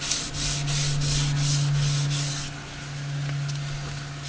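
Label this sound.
sanding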